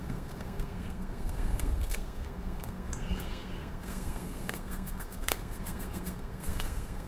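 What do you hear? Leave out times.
Stiff cardstock being handled, folded and pressed down by hand on a tabletop: scattered light crackles and taps with a few short rustles.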